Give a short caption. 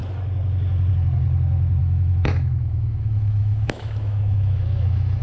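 Multi-shot fireworks battery firing.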